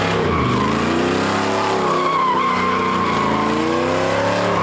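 Pickup truck doing donuts: its engine revs up and down several times while the spinning tires squeal steadily as they slide.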